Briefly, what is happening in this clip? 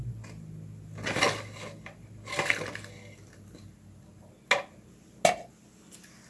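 Metal kitchen tongs clicking and a small foam cup rustling against a paper bag as the cup is picked up and tipped in.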